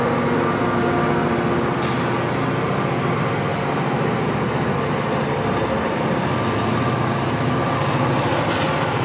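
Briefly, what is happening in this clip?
Three EMD diesel locomotives passing under heavy load, engines running hard with a deep steady rumble and a thin high whine on top, as they fight up a grade on slick, snowy rail. Wheels rolling on the rails follow as the tank cars go by.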